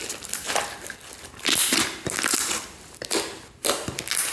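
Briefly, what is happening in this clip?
Glossy slime studded with small beads being stretched, pressed and folded by hand, giving a string of wet crackles and pops.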